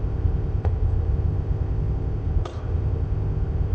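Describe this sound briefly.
Steady hum and rumble of an induction cooktop running under a pot at the boil, with a thin steady whine over it. A few light clinks of a stainless ladle against the pot as the foam is skimmed.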